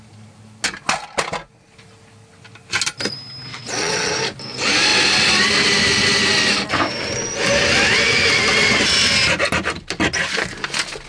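Electric drill boring holes through a wooden bulkhead panel, running in two stretches of a few seconds, its whine shifting in pitch as the bit loads up in the wood. A few clicks come before it, and a rapid choppy run of strokes near the end.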